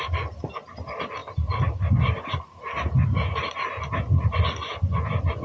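Wind buffeting the microphone in uneven low gusts, with soft rustling footsteps through grass.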